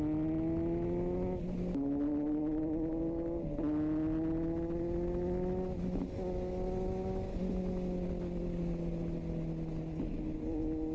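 Kawasaki Z900's inline-four engine accelerating up through the gears. The pitch climbs, drops sharply at upshifts about two and three and a half seconds in, climbs again, then falls off slowly over the last few seconds as the throttle is eased.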